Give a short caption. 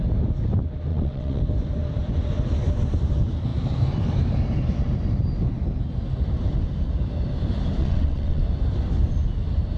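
Freight train hauled by EMD SDL50 diesel-electric locomotives.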